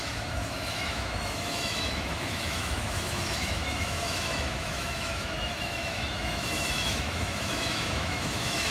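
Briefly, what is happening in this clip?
Double-stack intermodal well cars rolling past at speed: a steady loud rumble of steel wheels on rail, with many short, high wheel squeals and occasional knocks from the wheels over the rail.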